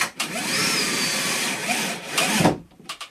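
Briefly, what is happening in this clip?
Cordless drill-driver running in several bursts.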